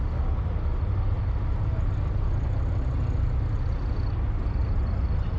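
Steady low rumble of semi trucks' diesel engines idling, with no change in pitch.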